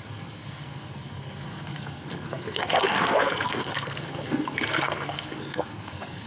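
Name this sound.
kayak paddle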